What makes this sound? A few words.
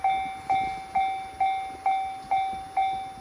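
crossing bell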